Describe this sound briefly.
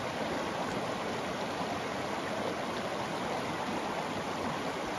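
Shallow river rippling over a cobble and gravel bed: a steady rush of running water.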